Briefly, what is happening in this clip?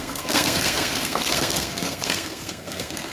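Clear plastic garment bag crinkling and rustling as a woollen top is pulled out of it and smoothed on a table.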